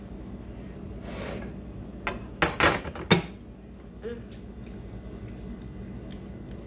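A butter knife clattering against a dish: a quick cluster of sharp clinks about two and a half seconds in, with quiet kitchen room tone around it.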